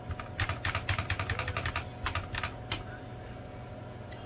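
Quick run of light pats and taps, about eight a second, from gloved hands patting raw tilapia fillets dry with paper towels on the counter. The patting stops about three seconds in.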